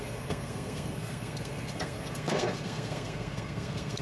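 Fishing boat's engine running steadily with a low rumble. One loud thud comes midway, as blocks of ice are handled on the wooden deck.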